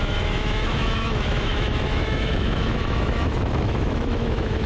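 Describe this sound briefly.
Shifter kart engine running hard on track.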